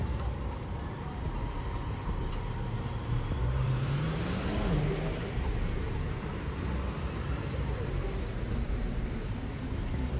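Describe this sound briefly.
City street traffic: cars running by over a steady low rumble.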